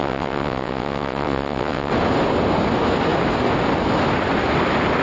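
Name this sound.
wind noise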